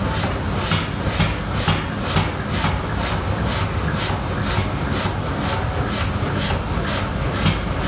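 Large power hammer forging a red-hot steel bar, its ram striking in a steady rhythm of a little over two blows a second.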